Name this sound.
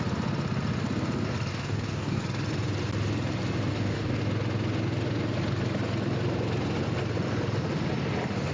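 go-kart engine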